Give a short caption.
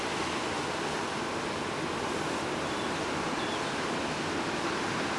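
Breaking ocean surf: a steady wash of noise from waves crashing.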